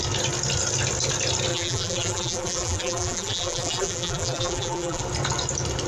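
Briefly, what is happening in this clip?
Battered onion rings stuffed with mozzarella deep-frying in hot oil: a steady sizzle full of fine crackling that slowly thins and quietens.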